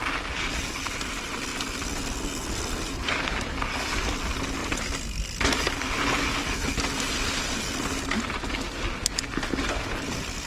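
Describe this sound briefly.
Mountain bike riding over a dirt trail, heard from the bike or rider: steady tyre and rattling noise with heavy wind rumble on the microphone, easing off briefly a few times.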